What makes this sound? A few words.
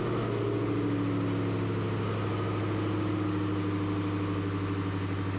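car engine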